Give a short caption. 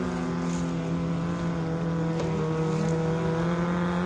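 Thai longtail racing boat's engine running at high revs, driving the propeller on its long exposed shaft.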